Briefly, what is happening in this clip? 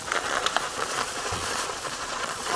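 Shredded cheddar cheese tipped from a plastic bag, pattering and rustling softly onto food in a pan.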